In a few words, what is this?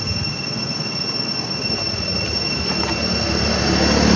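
insects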